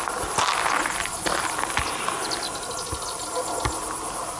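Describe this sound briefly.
Footsteps and rustling handling noises.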